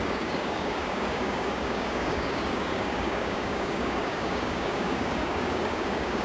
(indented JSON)
{
  "title": "太麻里鄉金崙溪, Taitung County - stream sound",
  "date": "2018-04-01 16:38:00",
  "description": "stream sound, On the river bank, Bird call\nZoom H2n MS+XY",
  "latitude": "22.53",
  "longitude": "120.94",
  "altitude": "40",
  "timezone": "Asia/Taipei"
}